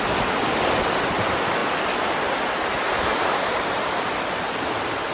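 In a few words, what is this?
ocean waves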